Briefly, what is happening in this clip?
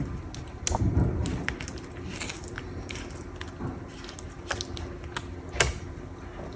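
Silicone spatula squelching through thick cheese sauce and scraping and tapping on a nonstick pan, with scattered soft clicks. The sharpest tap.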